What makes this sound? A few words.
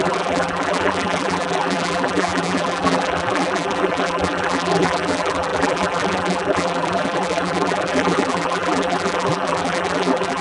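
stream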